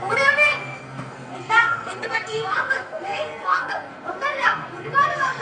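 Children's high-pitched voices shouting and calling out in quick calls that rise and fall in pitch.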